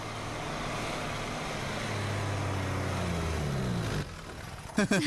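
A car engine running, growing steadily louder as it approaches and cutting off sharply near the end. Excited voices calling "hi" follow.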